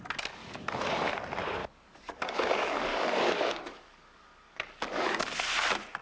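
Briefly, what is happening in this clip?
Skateboard wheels rolling on a wooden halfpipe in three loud runs, with quieter gaps between them.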